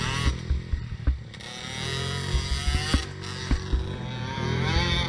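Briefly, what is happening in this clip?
A 50cc youth racing quad's engine revving up and down continuously as it is ridden hard, with frequent knocks and clatter throughout.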